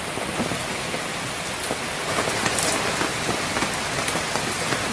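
Heavy rain pouring onto a sailboat's cockpit canvas and deck: a steady hiss dotted with many small sharp drop impacts.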